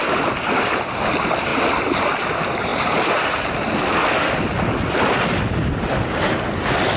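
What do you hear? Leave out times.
Water rushing and splashing along the hull of a Yamaha 25 sailboat moving fast under sail, with wind buffeting the microphone.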